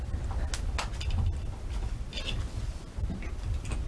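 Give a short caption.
Cloth rag rubbing and wiping the buffer tube and lower receiver of an AR-15, soft rustling with scattered small clicks and taps as the parts are handled.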